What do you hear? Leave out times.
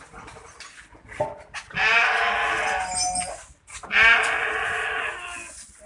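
Goats bleating nearby: three long, wavering bleats.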